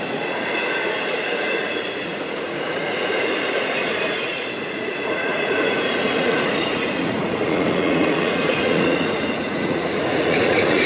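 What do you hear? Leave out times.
A long freight train of autorack cars rolling past: a steady rumble and clatter of steel wheels on rail that swells and eases, with a high, wavering wheel squeal coming and going.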